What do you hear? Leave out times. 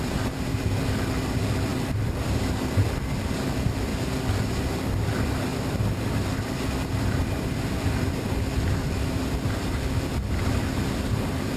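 Outboard motor running steadily at cruising speed, with wind buffeting the microphone and water rushing past the hull.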